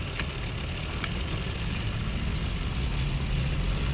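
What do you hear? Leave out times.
Nissan Navara's 2.3-litre twin-turbo diesel engine running low and steady as the pickup crawls along a side slope.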